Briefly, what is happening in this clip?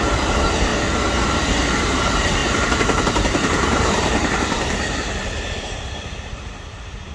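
Amtrak passenger train cars rolling past at speed: a steady rumble and clatter of wheels on the rails.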